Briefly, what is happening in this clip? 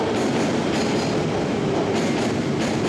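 Osaka Metro 21 series electric train, with refurbished traction equipment, pulling into a station and braking. Its wheels bang loudly over fishplated rail joints in a long run of sharp clacks, and a whine from the traction motors falls steadily in pitch as it slows.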